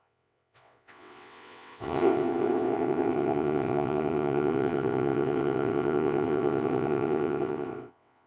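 Pagani Huayra BC's twin-turbo V12 turned over by the starter for about a second, then catching with a sudden loud start and settling into a steady idle. The sound cuts off suddenly about eight seconds in.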